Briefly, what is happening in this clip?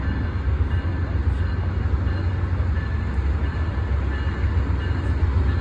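Amtrak diesel-electric locomotive idling at the platform: a steady low rumble with a faint constant whine above it.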